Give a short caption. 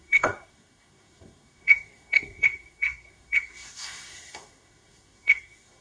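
RadioMaster TX16S transmitter giving its key beeps as its menu buttons are pressed: about eight short, high beeps of one pitch at uneven spacing. A few sharp plastic clicks from the keys come among them.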